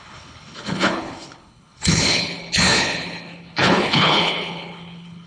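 Steel striking steel at the anvil: four sharp, ringing metal clanks, the last two close together, each ringing on for about a second.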